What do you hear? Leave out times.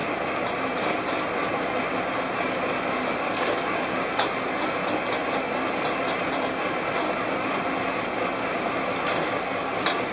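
Steady running of a purse seiner's engine and deck machinery, with short bursts of light rattling or clicking a few times.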